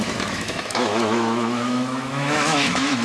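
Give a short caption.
Rally car engine at full throttle, its note climbing steadily.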